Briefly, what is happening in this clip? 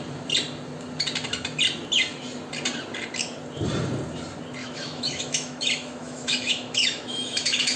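A pair of pet budgerigars chattering.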